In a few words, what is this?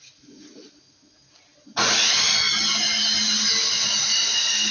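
circular saw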